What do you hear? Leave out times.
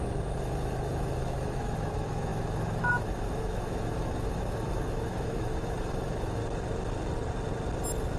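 Honda NC700X's parallel-twin engine running at a steady cruise, with wind and road noise, heard from an onboard camera on the moving motorcycle.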